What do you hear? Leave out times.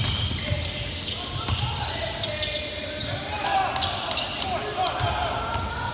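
Basketball game on a hardwood gym floor: the ball bouncing and players calling out, all echoing in a large hall.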